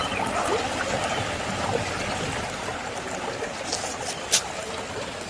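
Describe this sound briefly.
Stream water trickling steadily, with one sharp click late on.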